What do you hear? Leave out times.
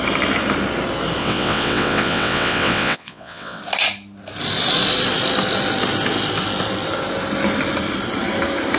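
HO-scale model diesel locomotives running along the track, a steady mechanical whirr of motor, gearing and wheels on the rails.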